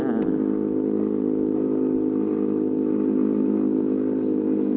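Yamaha NMAX scooter's single-cylinder engine running at steady revs through a holed, leaky exhaust that makes it loud. There is a brief click about half a second in.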